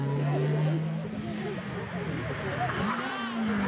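Rally car engines on a closed road stage: one car's engine falls in pitch and fades as it drives away in the first second, then another car's engine comes in about three seconds in, its pitch rising and then falling. Spectators' voices chatter throughout.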